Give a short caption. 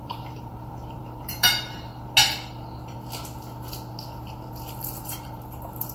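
Sounds of eating at a table.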